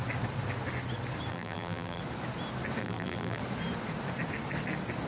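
Ducks quacking in short bursts over the steady rush of a fountain's running water, the quacking busiest near the end.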